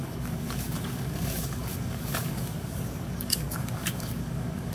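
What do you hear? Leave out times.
Rabbit chewing and nibbling a fig, with irregular short, crisp crunches.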